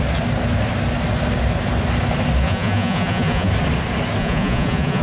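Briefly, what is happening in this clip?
Model train running on the layout track: a steady rumble of motor and wheels that grows gradually louder as it approaches.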